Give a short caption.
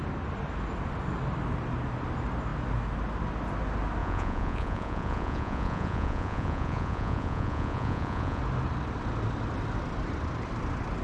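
Road traffic: cars driving past on a wide street beside the pavement, a steady mix of engine and tyre noise.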